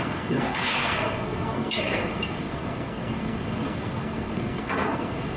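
Fork tapping and scraping on a ceramic plate, with a short metallic clink about one and a half seconds in and a couple of brief rustling noises.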